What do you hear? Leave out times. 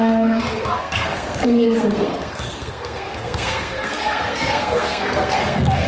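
Several basketballs bouncing on an indoor court's floor, many irregular thuds overlapping, with voices of people talking.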